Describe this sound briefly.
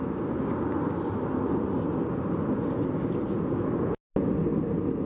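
Steady cabin noise of an Airbus A320neo in flight, heard from inside the cabin at a window seat: an even rush of airflow and engine noise.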